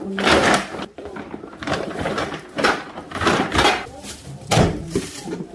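Large plastic carry bag rustling and crinkling in repeated bursts as gear is packed into it, with a few knocks of the items against each other.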